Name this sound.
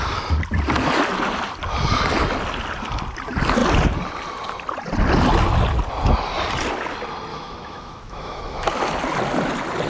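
kayak paddle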